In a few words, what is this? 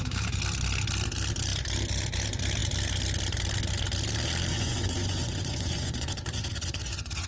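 car engine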